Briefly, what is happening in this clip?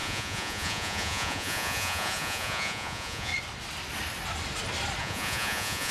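Freight cars, mostly coal hoppers, rolling past close by: a steady rumble of steel wheels on rail with repeated clicks over rail joints.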